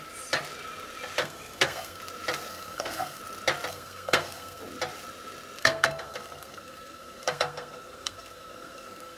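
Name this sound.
stir-frying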